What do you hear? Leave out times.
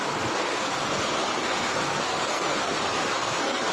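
Shallow, rocky river flowing over boulders in small rapids: a steady rush and babble of water.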